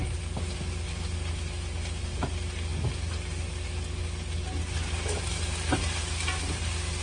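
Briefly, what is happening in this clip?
Broccoli and beef sizzling in a frying pan.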